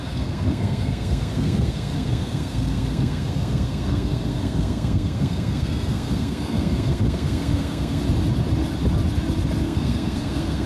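ALn 668 diesel railcar running at low speed, its engine and wheels on the rails making a steady low rumble, heard from an open side window.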